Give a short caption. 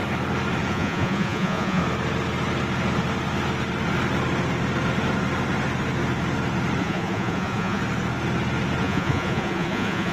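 Sonalika DI-50 RX tractor's diesel engine running steadily as the tractor drives across a field, heard from the driver's seat.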